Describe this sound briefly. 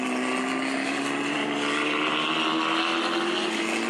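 Racing car engines at speed.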